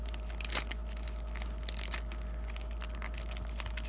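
Cellophane shrink wrap on a sealed trading-card starter deck being picked at and torn open with the fingers: an irregular run of crinkling and crackling with quick sharp clicks.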